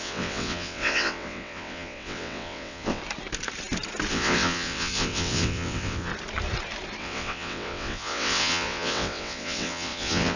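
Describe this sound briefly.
Specialized Turbo Levo electric mountain bike rolling down a dirt trail: tyres crunching over the ground.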